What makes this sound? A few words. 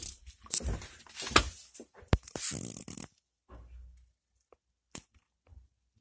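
handling noise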